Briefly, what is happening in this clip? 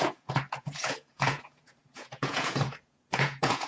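A cardboard box of hockey card packs being opened, and the wrapped packs pulled out and handled: irregular rustling, crinkling and light scraping, with small taps as the packs are set down on a glass counter.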